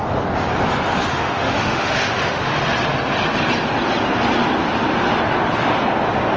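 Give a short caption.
Jet airliner engines: a loud, steady rumble.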